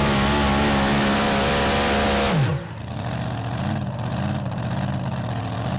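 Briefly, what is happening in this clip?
Supercharged engine of a super modified 4wd pulling truck at full throttle.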